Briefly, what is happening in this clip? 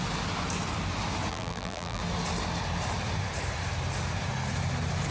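A motor vehicle engine running steadily.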